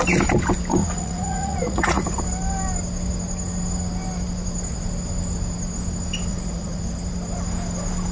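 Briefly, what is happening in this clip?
Insects chirping in a steady high-pitched drone.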